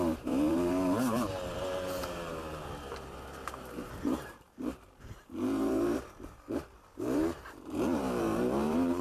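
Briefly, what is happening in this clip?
Beta 200 RR two-stroke dirt bike engine revving up and down over and over as the throttle is opened and closed, with brief drops off the throttle.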